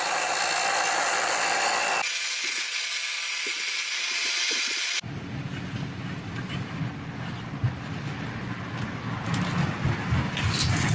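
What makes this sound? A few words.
disc sander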